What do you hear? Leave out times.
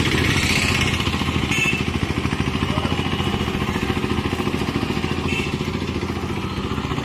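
Busy street traffic heard from a bicycle moving through it.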